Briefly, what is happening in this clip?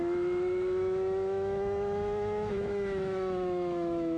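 Yamaha R6 inline-four running through a LeoVince SBK full exhaust, heard onboard at high revs.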